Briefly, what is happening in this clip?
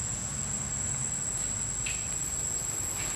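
Insects droning steadily in the trees: one high, unbroken tone, with a faint low rumble underneath.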